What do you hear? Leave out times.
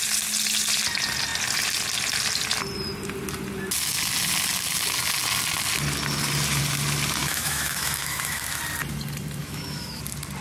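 Food frying in hot oil in a steel wok, a loud sizzle as ginger paste goes into the oil. The sizzle cuts in and out abruptly several times.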